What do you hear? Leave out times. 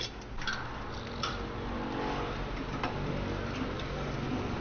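Metal clanks and clicks from a hinged Hong Kong egg-waffle iron being turned, opened and worked with metal skewers to free the waffle, over a steady low hum.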